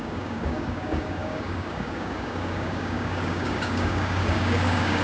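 Blue passenger coaches of a steam-hauled train rolling slowly past at close range as it pulls out of the station. The wheel and running noise carries a low, steady hum, and both grow louder through the second half.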